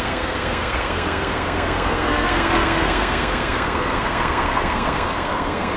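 Steady street traffic: cars running along a wet road, a constant low rumble with road hiss.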